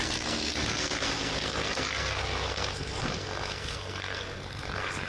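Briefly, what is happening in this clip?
Ryan Navion single-engine propeller aircraft flying a low display pass.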